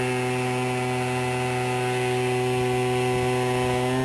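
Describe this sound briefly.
Electric motor and propeller of a foam RC VTOL plane hovering nose-up in a prop hang: a steady whine with small dips in pitch as the throttle is worked. The owner says the motor is failing, its clip come off and the motor hot, which shakes the airframe.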